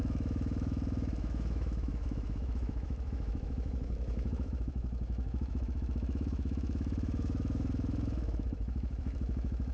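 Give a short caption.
Off-road motorcycle engine running steadily while riding along a gravel road, its note rising and dipping a little with the throttle.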